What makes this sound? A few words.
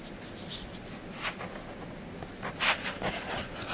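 rustling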